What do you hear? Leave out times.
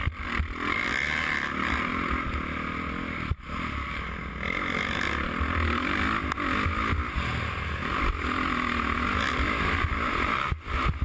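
Honda CRF450 motocross bike's single-cylinder four-stroke engine under hard riding, its note rising and falling with the throttle, mixed with wind rush over a helmet camera.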